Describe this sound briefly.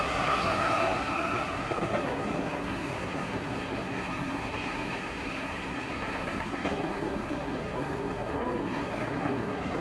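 Freight train of container and steel wagons rolling past close by, with a steady rumble of wheels on rail.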